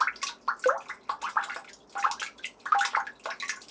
Harbour, Turku, Finlande - Rhythmic drops of melting snow in the street trough a manhole (Turku, Finland)
Some snow is melting in the street close to the port of Turku, drops of water are falling inside the manhole. Very close recording with the mic as close as possible.
Recorded with an ORTF setup Schoeps CCM4 x 2 on a Cinela Suspension
Recorder MixPre6 by Sound Devices
Recorded on 7th of April 2019 in Turku, Finland.
During a residency at Titanik Gallery.
GPS: 60.435320,22.237472